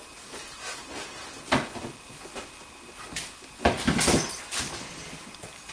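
Golden retriever puppies scrambling over wooden and plastic play equipment: scattered knocks and scuffs, with a single knock about one and a half seconds in and a louder cluster of thumps a little past four seconds.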